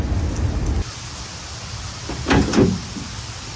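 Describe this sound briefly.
Pickup truck tailgate being opened: two knocks as the latch releases.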